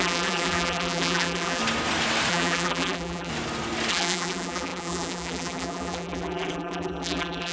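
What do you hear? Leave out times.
Hydraulic excavator's diesel engine running under load as its bucket digs gravel out of a steel open-top gondola railcar, the rock scraping and rattling against the bucket and the car.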